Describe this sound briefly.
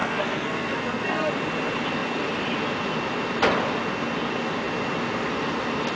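Steady mechanical drone with a hiss.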